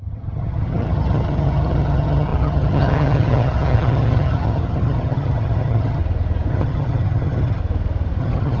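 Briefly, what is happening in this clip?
Street ambience on a dusty town road.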